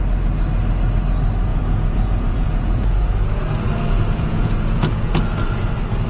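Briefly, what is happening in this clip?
John Deere 7530 tractor's six-cylinder diesel engine running steadily, heard from inside the cab.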